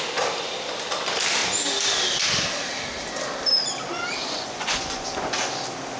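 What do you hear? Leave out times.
Clicks, knocks and rustling as a restroom door is opened and walked through.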